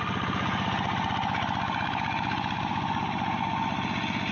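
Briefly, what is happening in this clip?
Single-cylinder Yanmar TF diesel engine on a Quick TL800 two-wheel hand tractor, running steadily with a rapid knocking beat as the tractor works through a flooded rice paddy.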